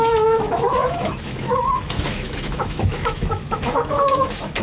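Brown laying hens clucking and calling, with one drawn-out call at the start and several shorter calls later, amid scattered sharp taps.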